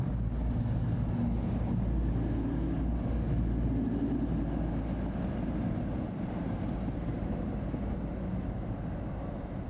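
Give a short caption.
Class 222 Meridian diesel multiple unit passing close by at speed.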